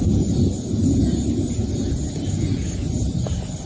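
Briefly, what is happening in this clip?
Outdoor ambience on a handheld camera microphone.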